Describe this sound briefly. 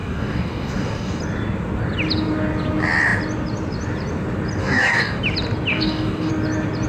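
House crows cawing.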